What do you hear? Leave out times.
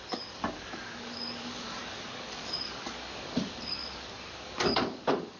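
Knocks and clatter of a miniature steam locomotive being handled at the track.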